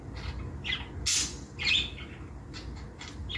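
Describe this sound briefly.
Pet budgerigars chirping.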